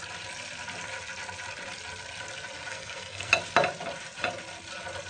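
Fried chicken pieces sizzling in deep oil as they are lifted out in a wire skimmer. About three and a half seconds in come three sharp clacks as the skimmer and chicken are set down on a plate.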